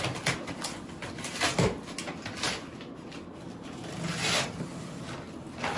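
A shipping box and its packing material being handled and pulled open: scattered knocks, clicks and rustling, with one sharp knock about one and a half seconds in.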